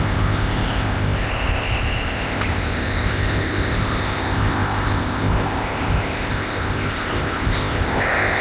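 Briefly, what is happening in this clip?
Steady road traffic rumble.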